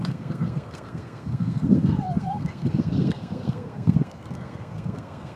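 Footsteps on an asphalt road: irregular low scuffs and steps from people and a dog walking, with a faint short voice sound about two and a half seconds in.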